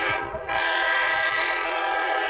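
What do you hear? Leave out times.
Locomotive air horn sounding a chord in the grade-crossing pattern: long, long, short, long. It is the standard warning as the train nears a crossing. Beneath it runs a low rumble of the approaching train and wind.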